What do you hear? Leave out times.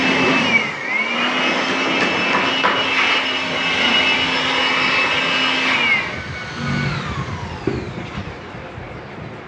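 Handheld electric air blower running steadily, a high whine over rushing air, as it blows dust out of a wooden cabinet.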